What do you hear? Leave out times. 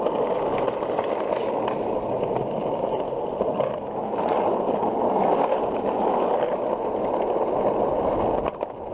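Skateboard wheels rolling over smooth concrete: a steady rolling rumble that swells and eases with speed, broken by occasional sharp clicks.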